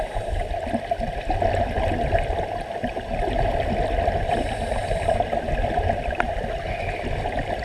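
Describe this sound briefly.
Muffled underwater ambience as heard by a submerged camera: steady rushing and gurgling of water and air bubbles with a deep rumble.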